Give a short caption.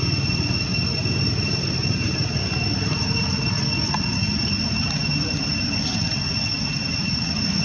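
Steady low rumble with a constant high-pitched whine over it, unchanging throughout, with a few faint ticks.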